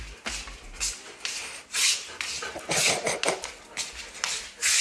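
A grooming brush swishing through an Australian Shepherd's long coat in a run of quick, repeated strokes, with a few dull knocks early on.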